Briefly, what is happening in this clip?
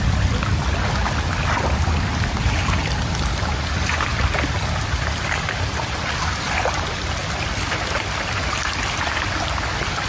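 Muddy floodwater runoff rushing along a shallow channel through grass.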